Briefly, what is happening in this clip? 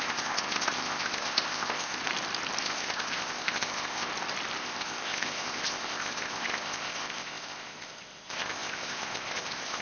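Steady rain-like patter: a dense hiss thick with small ticks.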